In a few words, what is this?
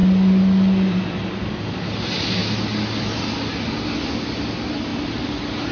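engine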